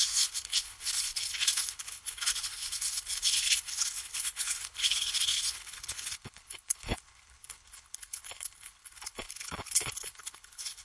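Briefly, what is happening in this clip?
220-grit sandpaper rubbed quickly back and forth over the seam of a 3D-printed lure body, a fast scratchy rasp of many short strokes.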